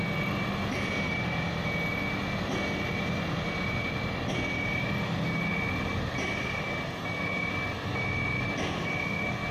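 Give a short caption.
Warning alarm of Ascom RTG 40+40 mobile boat hoists beeping in one high tone at a steady pace while the machines drive, over the steady running of their engines.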